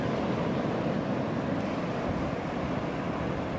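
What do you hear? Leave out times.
Pacific Ocean surf breaking and washing up the beach in a steady wash of noise, with wind on the microphone.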